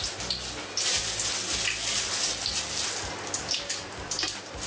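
Whole spices (bay leaf, star anise, cumin) sizzling and crackling steadily in hot oil and ghee in an aluminium pot.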